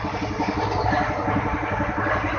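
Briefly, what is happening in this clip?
A moving vehicle heard from inside its passenger cabin: steady engine and road noise with a rapid low pulsing.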